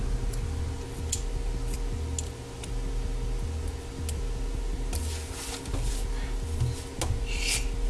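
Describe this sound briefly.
Light clicks, taps and rubbing as blue glitter is shaken from a small plastic tube into a plastic tub of slime mixture.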